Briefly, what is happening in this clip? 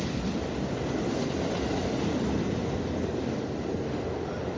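Westinghouse R68 subway train running past along a station platform, wheels rumbling and clacking on the rails.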